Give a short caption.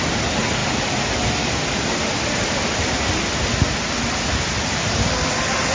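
Steady rushing of a tall waterfall pouring into a rocky cascade.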